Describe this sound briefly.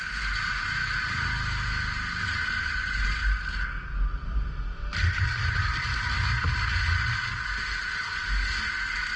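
Caterpillar 299D3 compact track loader's diesel running hard under work, with a steady high whine and hiss over a low rumble.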